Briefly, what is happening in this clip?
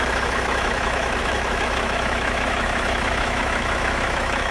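2006 Kenworth T800 heavy truck's diesel engine idling steadily.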